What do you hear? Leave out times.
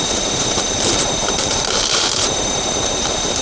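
Window tint film being handled and pressed onto wet glass.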